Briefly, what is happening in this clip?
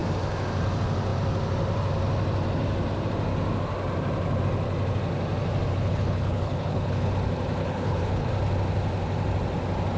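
Car engine idling steadily, with no revving.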